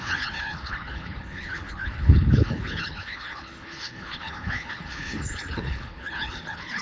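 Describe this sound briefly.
A large flock of geese honking continuously as it flies over, many calls overlapping.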